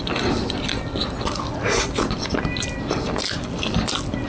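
Close-miked chewing of a bite of avocado toast: a scatter of short crunches and mouth clicks as the toasted bread is bitten and chewed.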